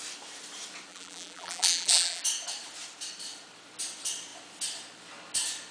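Adult boxer and boxer puppy play-wrestling on a blanket-covered futon: a string of short, irregular rustling and scuffling noises, the loudest pair about one and a half seconds in.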